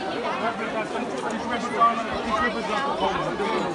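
Crowd chatter: many people talking at once at an outdoor gathering, a steady babble of overlapping voices with no single speaker standing out.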